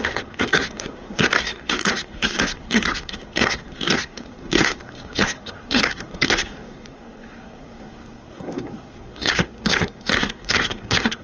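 Chef's knife slicing green peppers into thin rings on a wooden cutting board: a run of crisp chops, about three a second, which stops for a couple of seconds partway through and then starts again.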